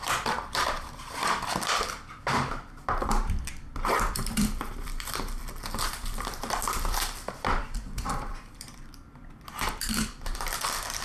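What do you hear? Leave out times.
A hockey card pack's wrapper being crinkled and torn open by hand.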